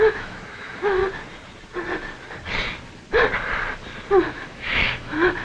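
A woman gasping and whimpering in short, breathy cries, about one a second, while she is being beaten.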